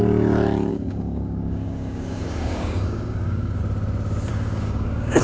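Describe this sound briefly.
Motorcycle engine running under way.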